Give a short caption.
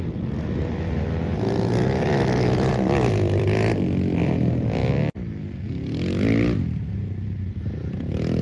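Dirt bike engines revving on a dirt track, their pitch rising and falling again and again as the riders open and close the throttle.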